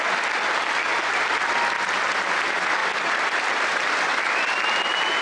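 Large stadium crowd applauding steadily in dense, even clapping, with a single whistle rising above it near the end.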